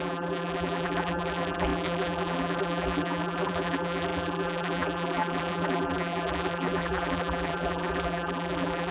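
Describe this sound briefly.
A steady rushing noise.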